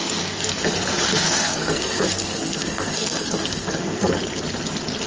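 Chicken masala bubbling and sizzling in a frying pan, a steady watery hiss, with a few light scrapes of a spatula stirring through it.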